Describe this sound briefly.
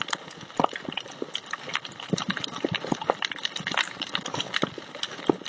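Underwater coral-reef crackle: a dense, unbroken patter of sharp, irregular clicks and pops, the crackle typical of snapping shrimp on a reef.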